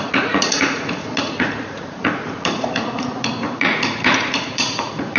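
Irregular clinks and taps, a few each second, of a stirrer against the side of a glass beaker as two-part epoxy resin is mixed in it.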